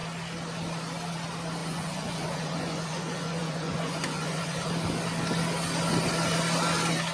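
John Deere W550 combine harvester and a John Deere 6140R tractor with a grain trailer running side by side while the combine unloads oats: a steady machine hum that slowly grows louder, then cuts off abruptly about seven seconds in.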